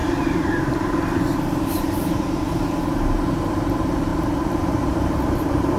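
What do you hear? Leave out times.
Steady electrical hum of a Transperth A-series electric multiple-unit train heard from inside as it pulls slowly away from a station.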